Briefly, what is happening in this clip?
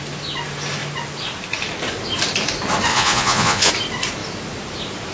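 Small birds chirping faintly in the background with short repeated calls.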